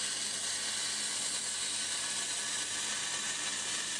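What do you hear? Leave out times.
Fiber laser cutting head cutting 12 mm carbon steel plate.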